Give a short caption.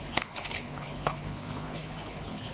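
Paper leaflets and a user's manual being handled and lifted out of a cardboard box.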